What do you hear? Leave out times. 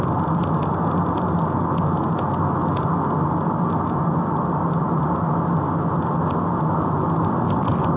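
Ford Mondeo Mk3 heard from inside the cabin, its engine running at a steady pitch with a constant hum.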